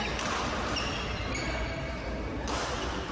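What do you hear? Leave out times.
Badminton rally in a large echoing sports hall.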